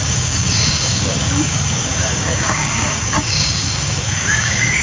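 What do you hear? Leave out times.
Outdoor insect chorus: a steady high-pitched drone.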